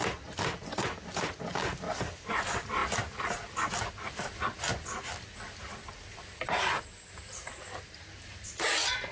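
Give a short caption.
Knife cutting food into small pieces on a board.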